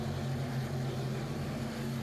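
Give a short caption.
A pack of USRA B-Modified dirt-track race cars' V8 engines running at speed around the oval: a loud, steady drone of many engines at once, swelling slightly now and then.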